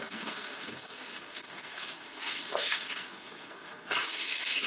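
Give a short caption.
Thin plastic wrap around an essential oil diffuser rustling and crinkling as the diffuser is lifted out of its cardboard box and handled.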